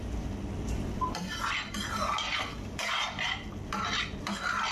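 Metal spoon stirring chicken in tomato gravy in a stainless steel frying pan, with repeated scraping strokes and sharp clinks of metal on metal, starting about a second in.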